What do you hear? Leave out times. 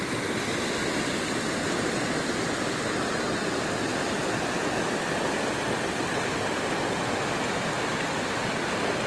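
Muddy floodwater rushing and churning over rock slabs below an overflowing reservoir, a steady, even rush of water.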